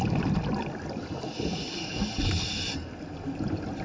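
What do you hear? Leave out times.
Scuba diver breathing through a regulator underwater.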